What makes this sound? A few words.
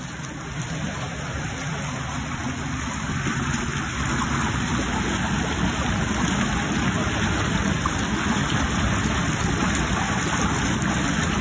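rushing water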